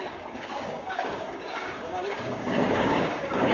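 People's voices talking and calling out in the street. A louder, rougher noise with a low hum builds up over the last second and a half.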